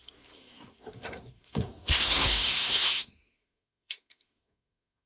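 A loud spraying hiss lasting about a second, starting about two seconds in, after a couple of light knocks; then the sound cuts off abruptly.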